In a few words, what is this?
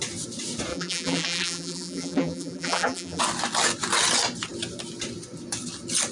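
paper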